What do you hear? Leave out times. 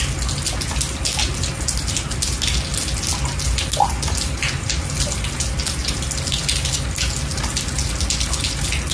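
Steady light rain falling into a puddle and on wet concrete: a dense patter of small drop plinks, with a few louder single drops standing out.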